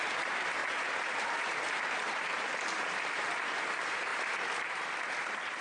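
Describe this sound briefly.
Audience applauding steadily.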